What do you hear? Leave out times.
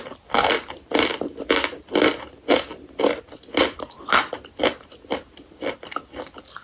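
Dry white chalk being bitten and chewed.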